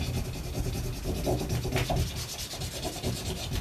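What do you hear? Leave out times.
Highlighter pen rubbing on a sheet of paper taped to a door, marking an answer.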